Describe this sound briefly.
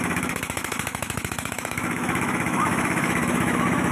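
An engine running steadily with a constant, even hum that doesn't rise or fall.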